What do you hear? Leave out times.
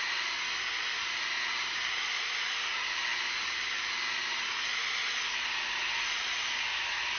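Electric rotary polisher running with its foam pad pressed on a truck's painted body panel, buffing with rubbing compound.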